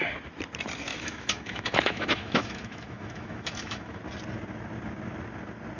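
Metal tape measure being handled against sheet-metal ductwork, giving several sharp clicks and rattles over a steady low hum.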